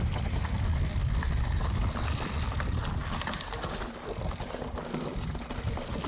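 Mountain bike riding down a dirt forest singletrack, heard from the bike: a steady low rumble with scattered clicks and rattles as the tyres and frame go over the trail, the rumble easing a little past the middle.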